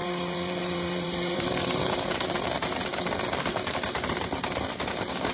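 A drag-racing Chevette's Volkswagen AP four-cylinder engine held at high revs on the start line. It holds a steady note for about three seconds, then breaks into a rapid, rough crackle.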